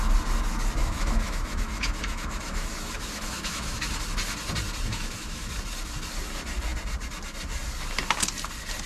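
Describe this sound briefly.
Hand scuffing of the van's grille with a Scotch-Brite pad and scuff paste, keying the surface for primer.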